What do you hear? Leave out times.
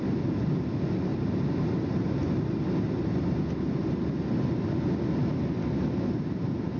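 Steady cabin roar of a Boeing 767-300 in flight, heard from a window seat over the wing: an even, low engine and airflow noise with a faint steady tone above it.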